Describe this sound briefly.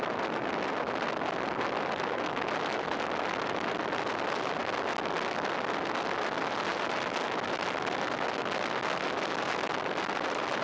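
Steady rush of wind on an outside-mounted microphone and road noise from a fire engine driving at speed, unbroken and without a siren.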